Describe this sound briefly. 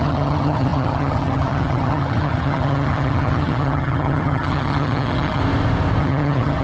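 Claas Lexion 560 combine harvester running steadily while harvesting grain: a constant engine hum with the noise of its cutting and threshing machinery, unchanging throughout.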